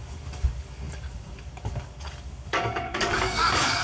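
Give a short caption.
Clinks and knocks of a mug and a metal oven rack as the mug goes into the oven and the oven door is handled.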